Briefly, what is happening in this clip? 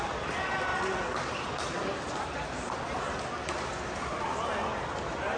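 Pickleball paddles hitting a hard plastic ball during a rally: a series of sharp, irregularly spaced pops over steady background chatter from the hall.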